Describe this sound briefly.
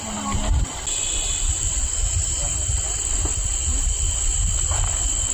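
Crickets trilling steadily in a high, continuous tone over a low rumble.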